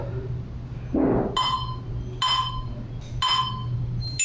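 Workout interval timer counting down: three short ringing chime pings about a second apart, then a higher, louder ding near the end that marks the start of the next timed set.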